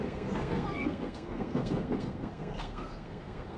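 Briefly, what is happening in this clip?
JR West 221 series electric train running, heard from inside the passenger car: a steady rumble with wheels clattering over rail joints and points.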